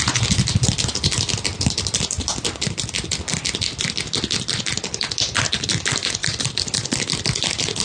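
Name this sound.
face slapping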